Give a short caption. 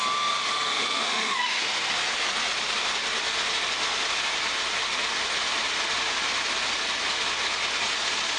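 Diesel trash truck running with the whine of its hydraulics as the NEW-WAY Mamba side-loader's packer panel cycles.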